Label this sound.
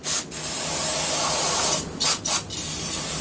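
brush scrubbing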